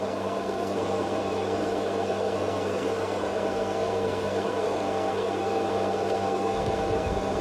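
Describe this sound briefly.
A steady mechanical hum with a hiss over it, holding several constant tones.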